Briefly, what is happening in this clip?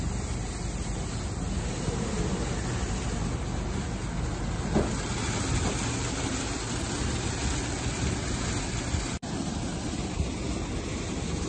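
Steady running noise of a gantry car wash machine.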